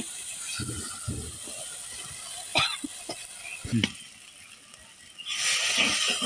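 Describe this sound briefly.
A metal ladle scrapes and knocks against a clay pot, with irregular clicks, as masala paste is stir-fried in oil with a steady sizzle. This is the kosha stage, where the masala is fried until the oil separates.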